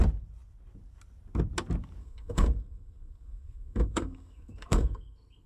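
Tailgate latch and lock of a Fiat Panda 4x4 clunking: about seven sharp clunks, several in quick pairs, as the freshly WD-40-lubricated lock is worked and the tailgate latched.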